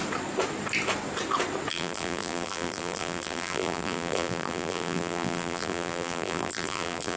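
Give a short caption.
Close-miked chewing of rice and curry eaten by hand, with many short crunchy, smacking mouth clicks.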